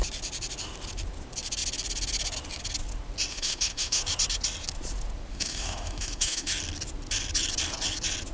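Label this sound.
coloring on paper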